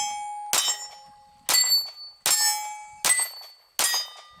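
Taurus G2S 9mm subcompact pistol fired six times at a steady pace, a little under a second apart. Each shot is followed by the ringing of a hit steel target plate.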